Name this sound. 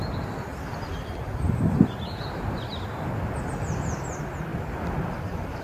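birds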